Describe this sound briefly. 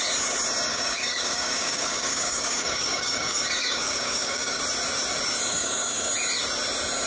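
Small handheld heat gun running with a steady blowing whir, aimed at vinyl to take out the marks left by the sewing machine's presser foot.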